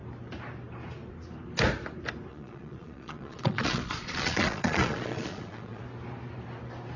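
A door being opened by its round metal doorknob: a single sharp click about two seconds in, then a cluster of latch clicks and rattles about four to five seconds in.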